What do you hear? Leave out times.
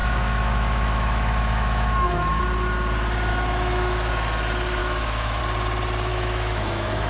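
An engine idling steadily, with a low hum and several steady tones that barely change, and a few short bursts of hiss.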